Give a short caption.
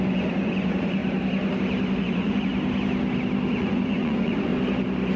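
Steady, loud engine hum of a diesel passenger train idling at the platform: a constant low drone with no change.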